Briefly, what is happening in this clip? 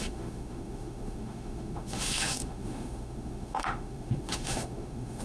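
Chopped onions being scooped from a plastic tub and dropped onto a foil baking pan: a few short scrapes and rustles.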